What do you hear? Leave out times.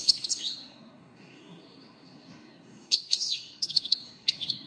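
European goldfinch singing.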